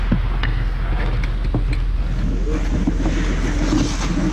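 Steady low rumble of ice-rink play picked up by a camera on the hockey net, with scattered sharp clicks and scrapes of sticks and skates on the ice.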